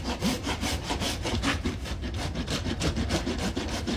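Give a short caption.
Farrier's rasp drawn back and forth across a horse's hoof, rhythmic rasping strokes in several bouts with short pauses between them.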